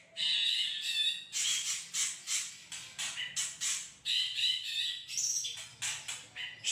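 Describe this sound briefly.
White-rumped shama and greater green leafbird giving rapid, harsh rattling and chattering 'kretekan' calls in bursts separated by short pauses, with a few higher whistled notes. These are the birds' excited, aggressive calls.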